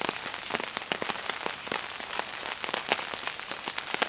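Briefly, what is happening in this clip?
Steady rain falling, with a dense spatter of individual drops splashing on wet ground and into puddles.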